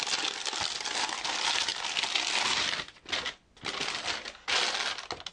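Thin plastic bag crinkling and rustling as a small power supply is slid out of it: a continuous rustle for about three seconds, then two shorter bursts of crinkling.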